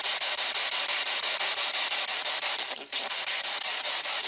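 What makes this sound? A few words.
spirit box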